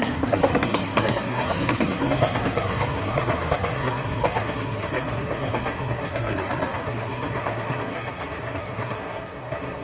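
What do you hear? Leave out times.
Four-car JR West 381-series electric limited express train passing, its wheels clicking over the rail joints.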